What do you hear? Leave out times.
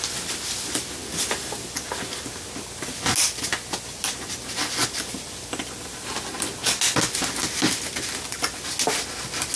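Hands working with servo tape and dimes: scattered light clicks and taps, with a louder cluster of them late on.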